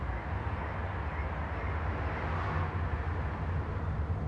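Steady outdoor background noise, a low rumble with a hiss over it, swelling a little around the middle.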